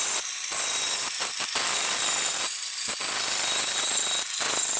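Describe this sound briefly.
Large bandsaw running, its blade cutting a curved outline through a thick wooden board; the cutting noise dips and returns again and again as the piece is steered through the curves.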